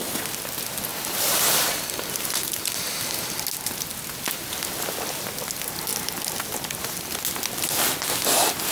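A knife shaving a wooden stick, with scattered sharp pops and crackles from a small wood campfire.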